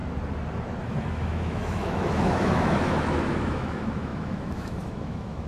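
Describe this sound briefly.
Street traffic: a road vehicle passes close by.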